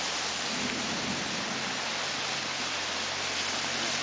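Lorry driving through deep floodwater: a steady rush of water and rain over the low, even hum of its diesel engine.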